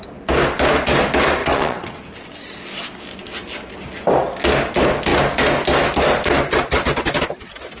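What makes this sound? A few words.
mallet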